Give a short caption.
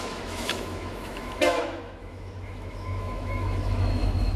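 VIA Rail passenger train's diesel locomotive approaching and passing below, its low engine rumble growing steadily louder.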